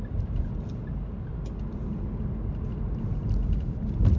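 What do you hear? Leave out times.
Steady low road and engine rumble heard inside a moving car's cabin, with a few short thumps along the way.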